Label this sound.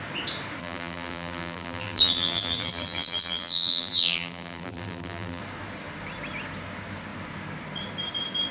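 finch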